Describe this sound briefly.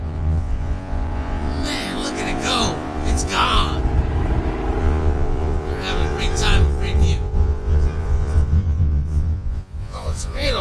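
Light tour helicopter lifting off and flying away overhead, its rotor and engine giving a steady drone.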